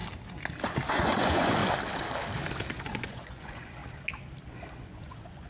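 A dog jumping into a lake with a splash about a second in, then water sloshing as it swims away. One sharp click comes later.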